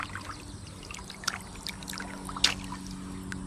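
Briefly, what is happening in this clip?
Steady low motor hum, with light trickling and splashing of water and scattered short high chirps of birds.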